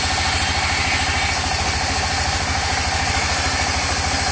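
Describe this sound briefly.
Sawmill band saw running steadily as a plank of rain tree wood is fed through the blade.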